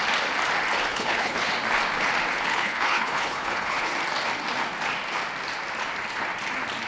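Audience applauding, a steady patter of many hands that slowly fades toward the end.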